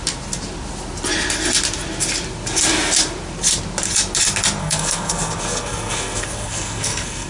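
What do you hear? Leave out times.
A DJI Ronin-MX battery pack being handled and fitted into the gimbal's handle, making irregular small plastic clicks and knocks.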